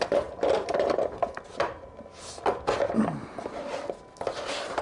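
Handling noise from an LED light's Fresnel adapter and barn doors: a string of clicks and knocks with scraping rubs as the flaps are moved and the focus is adjusted.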